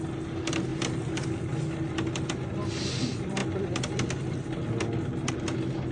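Open cable lift running through the volcano's rock shaft: a steady mechanical hum with scattered sharp clicks, and a brief hiss about three seconds in.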